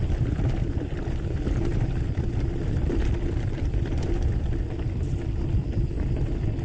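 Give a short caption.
Mountain bike rolling along a dirt and gravel singletrack: a steady low rumble from the tyres on the trail, with scattered sharp ticks and clicks from stones and the bike's rattling parts.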